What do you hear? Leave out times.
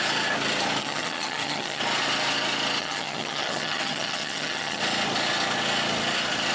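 Engine of a Dirty Hands 25-ton hydraulic log splitter running steadily at constant speed.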